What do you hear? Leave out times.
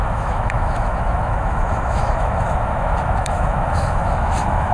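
Two dogs digging and scuffling in loose dirt.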